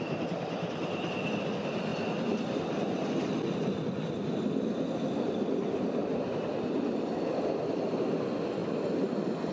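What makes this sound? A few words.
steam train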